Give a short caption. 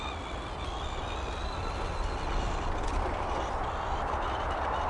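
Tamiya Bush Devil RC monster truck's Kyosho Le Mans electric motor and gearbox whining, the pitch rising and falling as the throttle is worked. A steady low rumble of wind on the microphone runs underneath.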